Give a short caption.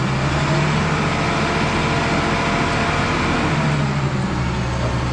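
Engine of a Hough H80B wheel loader running steadily, its pitch shifting a little a few times.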